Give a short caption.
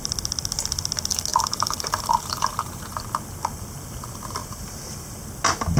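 Hot water poured from an electric kettle onto coffee grounds in a paper filter, heard as light trickling and crackling.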